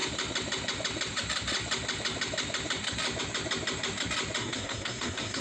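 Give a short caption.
Petrol ATV buggy engine being cranked on its electric starter.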